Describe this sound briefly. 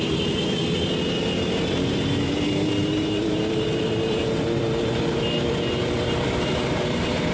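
Motorcycle engines running steadily on a group ride, their pitch slowly rising and falling over a constant rushing noise.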